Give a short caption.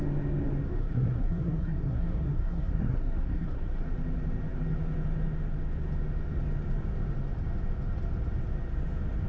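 Bus engine running and road rumble heard from inside the moving bus's cabin, steady throughout.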